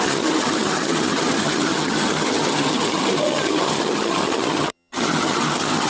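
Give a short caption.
Small waterfall rushing over rocks close to the microphone: a loud, steady, even noise of falling water.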